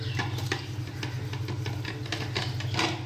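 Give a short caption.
Tap water running into a stainless-steel kitchen sink as dishes are rinsed by hand, with a few short clinks of plates. A steady low hum runs underneath.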